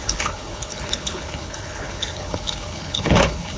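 A car door being unlatched and opened: a sharp clack about three seconds in, followed by a smaller knock, over faint clicks and rustling.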